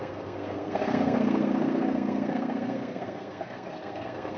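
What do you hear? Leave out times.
Belt-driven chaff cutter (straw and corn-stalk feed cutter) running steadily under load as straw is fed in, with its newly replaced drive belt.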